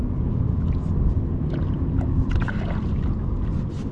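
Shallow water splashing and sloshing as a cast net with a fish caught in it is dragged in through the shallows, with short splashes from the fish over a steady low rumble.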